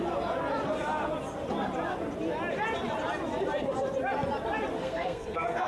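Several people talking at once, an indistinct babble of voices with no single clear speaker.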